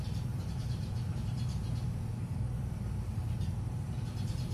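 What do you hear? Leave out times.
Steady low background rumble, like distant traffic or machinery.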